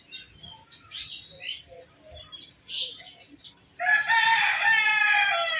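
A rooster crowing once, a single loud call lasting about two seconds that starts about four seconds in and drops in pitch at its end. Faint scattered bird chirps come before it.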